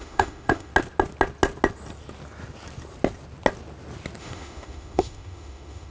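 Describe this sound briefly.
Firewood being split into small kindling pieces.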